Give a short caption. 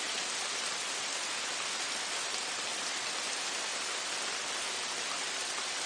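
Rain falling steadily on and around a porch: a dense, even hiss of drops that holds level throughout.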